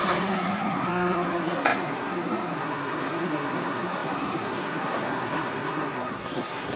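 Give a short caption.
Diesel engine of a long-reach tracked demolition excavator running steadily, with a faint high beep repeating at even intervals and a few scattered clanks.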